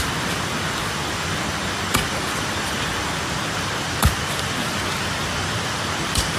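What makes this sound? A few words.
impact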